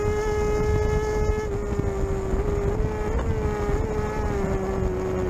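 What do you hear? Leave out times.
Superbike engine running at high revs at full throttle, heard from on board with wind rush.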